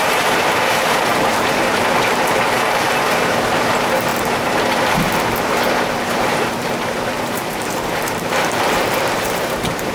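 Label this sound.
rain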